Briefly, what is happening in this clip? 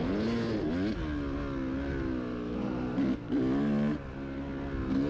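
Single-cylinder two-stroke engine of a Yamaha YZ250X dirt bike, revving up and down over and over as it is ridden.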